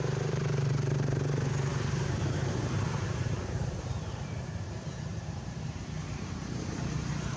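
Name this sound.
vehicle engine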